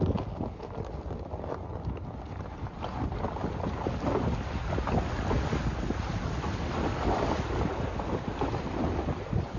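Truck tyres crunching slowly over loose rock and gravel and rolling through a shallow puddle at about 3 miles an hour, with many small crackles and knocks, and wind rumbling on the microphone.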